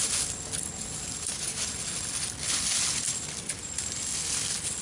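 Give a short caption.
Nylon mesh of a collapsible bubu naga shrimp trap rustling and scraping in bursts as it is handled, with scattered sharp clicks and a low steady rumble underneath.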